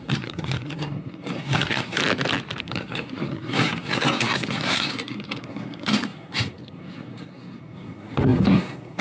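Clear plastic zip-top bag crinkling and rustling in gloved hands as a small part is sealed inside, with many quick crackly clicks. It goes quieter, then a short louder burst of rustling and knocks comes shortly before the end.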